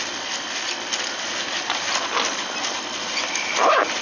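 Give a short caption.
Gloved hands working the wires in an air-conditioner condenser's electrical box: a few sharp clicks and knocks of wire and terminal handling against the metal box, over a steady hiss.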